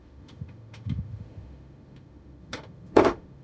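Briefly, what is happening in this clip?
Air rifle shots at a steel pellet trap.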